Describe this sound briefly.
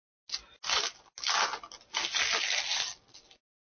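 Foil wrapper of a Panini football card pack crinkling and tearing as it is pulled open.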